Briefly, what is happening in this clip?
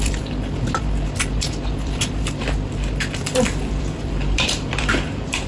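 Close-up eating sounds: chewing and biting fried chicken and eating rice by hand, with scattered small clicks and smacks over a steady low hum.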